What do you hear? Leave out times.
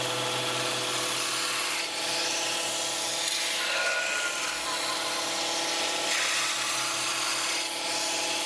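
Metal spinning lathe running steadily while its forming roller rubs along a spinning sheet-metal bell as it shapes the flare, a continuous machine hum with several steady tones under a scraping rub.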